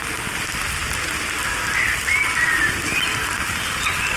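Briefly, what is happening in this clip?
Steak and vegetables sizzling on a hot slate over a wood campfire: a steady frying hiss, with scattered crackles from the burning wood.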